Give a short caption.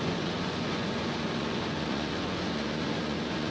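Cessna 140's engine and propeller running steadily.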